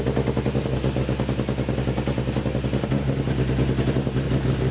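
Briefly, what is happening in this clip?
Peugeot 207 S2000 rally car's four-cylinder engine idling steadily.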